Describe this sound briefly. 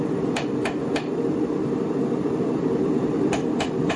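Hand hammer striking a red-hot W1 steel rod held in tongs on a steel anvil while forging it.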